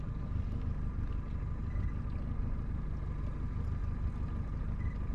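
Steady low rumble with a faint constant hum, the background noise of a small fishing boat on the water.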